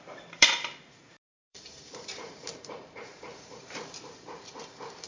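A sharp knock, then a brief dropout. After that, meat sizzles on a wire grill over glowing charcoal, with irregular crackling pops.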